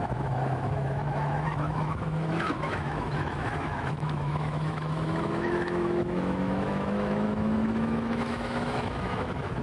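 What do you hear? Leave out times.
A car's engine is driven hard, revving up and dropping back again and again through the gears, and the tyres squeal in bursts several times as the car slides through corners. It is heard from inside the car.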